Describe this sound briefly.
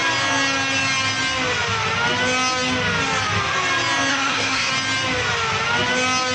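Electric wood planer running, its whine slowly sagging in pitch.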